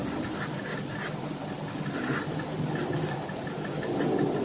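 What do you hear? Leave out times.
Pencil scratching on paper in short, faint sketching strokes, with a low steady hum beneath.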